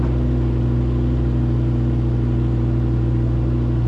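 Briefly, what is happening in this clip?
New Holland E17C mini excavator's diesel engine running steadily as the machine drives down off its trailer, with a few sharp knocks along the way.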